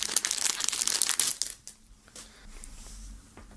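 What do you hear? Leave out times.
Thin plastic wrapping crinkling and crackling as a keychain is pulled out of its plastic bag.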